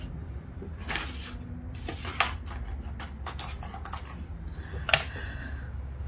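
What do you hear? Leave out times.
Light handling noises from hands working craft materials on a cutting mat.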